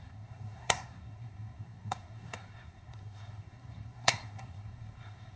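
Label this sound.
slime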